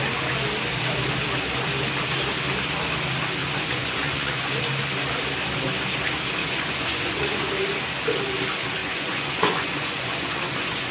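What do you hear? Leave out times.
Chicken simmering in spiced liquid in a wok: a steady bubbling hiss.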